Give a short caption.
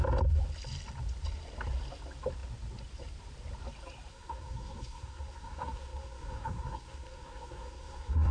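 A kayak drifting on choppy water: a steady low rumble of wind on the microphone, with water lapping at the hull and a handful of knocks on the kayak.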